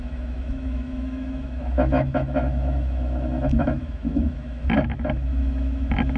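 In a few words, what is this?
vehicle engine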